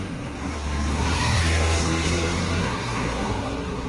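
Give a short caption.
Road traffic and wind rushing over the microphone of a moving bicycle.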